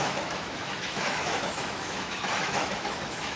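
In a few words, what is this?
fence machine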